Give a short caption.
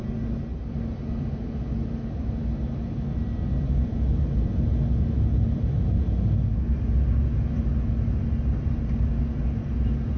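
Cabin noise inside an Airbus A380 taxiing to the runway: a steady low rumble with a constant hum.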